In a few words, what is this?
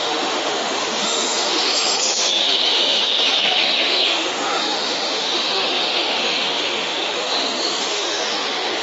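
songbird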